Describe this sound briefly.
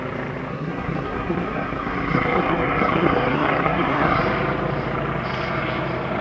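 Police helicopter flying overhead at height: a continuous drone of rotor and engine that swells and fades a little as it circles.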